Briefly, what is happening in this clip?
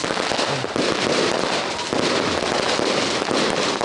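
Ground-launched consumer fireworks firing shot after shot.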